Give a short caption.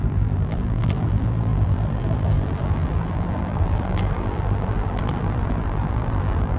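Riding noise of a bicycle heard through an action camera's microphone: a steady rumble of wind and tyres with scattered sharp clicks and rattles.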